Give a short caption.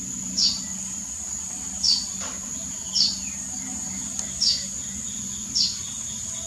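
Outdoor ambience: a steady, high-pitched insect drone.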